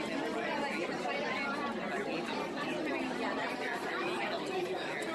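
A man talking over constant crowd chatter, with many voices overlapping.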